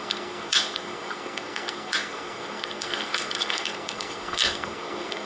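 Irregular small clicks and taps of hard plastic as the legs of a Chubby Puppies toy dog are clicked into position, with louder clicks about half a second in, about one and a half seconds in and near four and a half seconds in.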